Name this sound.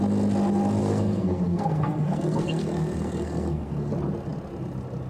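motorcycle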